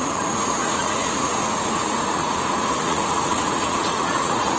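Hot-air blower running steadily, an even rush of air with a faint high whine, heating the edges of a phone screen to soften its adhesive.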